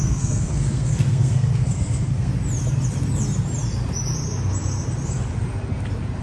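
Steady low rumble of a vehicle with many birds chirping, in short high calls that slide down in pitch.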